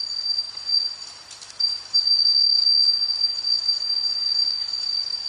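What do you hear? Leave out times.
An insect trilling.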